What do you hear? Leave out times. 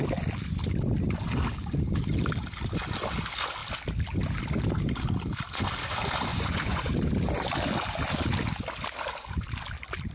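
Hands splashing and churning shallow water over a muddy rice paddy while groping for a fish.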